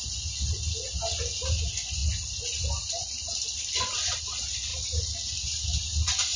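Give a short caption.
Pieces of fish frying in oil in a wok on a gas burner: a steady sizzling hiss with scattered small pops and crackles over a low hum.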